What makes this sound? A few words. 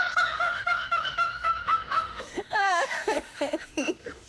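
laughter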